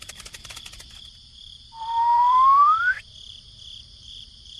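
Steady cricket chirping in pulses. A quick run of clicks comes in the first second, and a loud whistle-like tone about two seconds in rises in pitch for about a second before cutting off suddenly.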